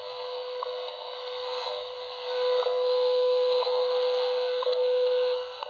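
Tecsun shortwave radio tuned to 10 MHz, receiving a standard time-signal station: a steady tone near 500 Hz with a short tick every second, over static hiss. The radio is silent for a moment at the very start, then the signal comes in, growing louder about halfway through.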